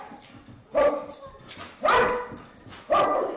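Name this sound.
dog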